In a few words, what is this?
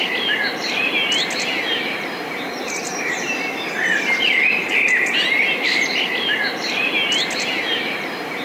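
birds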